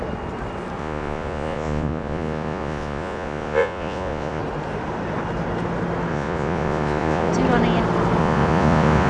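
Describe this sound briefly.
Road traffic: car engines running and passing, with a car horn sounding.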